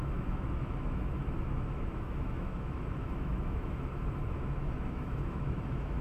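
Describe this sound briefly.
Car driving at a steady speed: continuous engine and tyre road noise.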